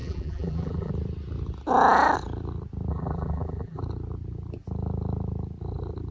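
Domestic cat purring close to the microphone in pulses about a second long with short breaks between them. About two seconds in there is one brief, louder, higher-pitched call.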